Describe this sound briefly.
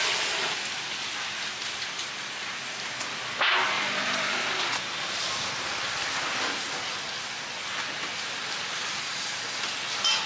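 Metal spatula scraping and clanking against an aluminium wok as a minced mixture is stir-fried, over a steady sizzle.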